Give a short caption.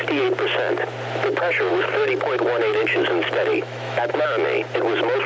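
Only speech: a NOAA Weather Radio announcer voice reading the weather report, heard as a radio broadcast and cut off in the treble, with a steady low hum underneath.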